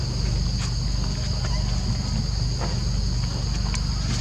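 Steady, high-pitched chorus of insects in the forest, an unbroken shrill drone, with a few faint ticks and a sharp click about four seconds in.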